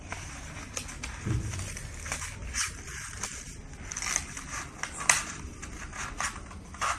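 Sheet of paper rustling and crackling as it is handled and bent into a curl by hand: irregular small crinkles. The sound cuts off abruptly near the end.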